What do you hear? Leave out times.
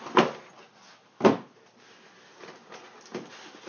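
A cardboard box and its packaging being handled and pulled apart to free an RC rock crawler: rustling and scraping.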